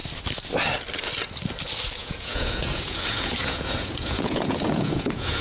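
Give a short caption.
Shovel digging into earth: repeated scrapes and short knocks of the blade in the soil.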